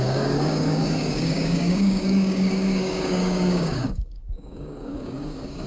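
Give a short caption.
1/10-scale RC crawler's 540-size 27-turn electric motor and drivetrain whining under load, with tyres churning dirt.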